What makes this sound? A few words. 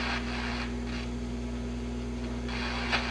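television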